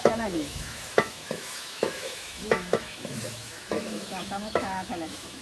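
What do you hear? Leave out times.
Water spinach being stir-fried in a large metal karahi. A wooden-handled spatula scrapes and knocks against the pan many times at an uneven pace over a steady sizzle.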